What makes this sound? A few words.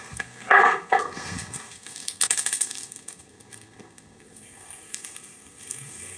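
sugar packet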